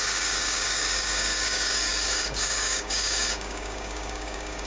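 HP9845B tape cartridge drive running its tape on a read test, a loud high whine with two brief dropouts. About three and a half seconds in, the whine falls to a quieter steady running sound. The drive keeps running instead of stopping, a sign that the repaired tach board is now reading data off the tape.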